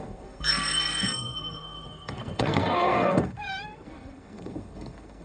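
A doorbell rings twice: first a bright ring whose tones linger and fade, then a longer, rougher ring about two seconds later, followed by a brief high squeak.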